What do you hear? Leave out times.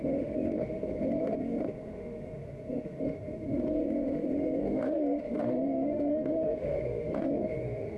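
Dirt bike engine heard from on board, revving up and down again and again under the throttle, with frequent knocks and rattles as the bike goes over rough ground.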